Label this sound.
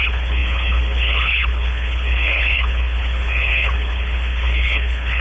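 barn owl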